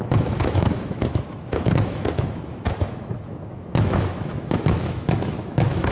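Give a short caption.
Fireworks going off in dense volleys of rapid bangs and crackles, with only brief thinnings between volleys.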